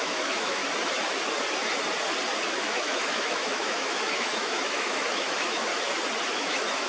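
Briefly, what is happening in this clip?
Water pouring over a river weir in a steady, loud rush, the flow swollen to its fullest after a typhoon.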